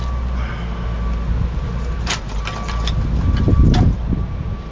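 A few sharp clicks and a dull knock, the loudest about four seconds in, over a steady low outdoor rumble.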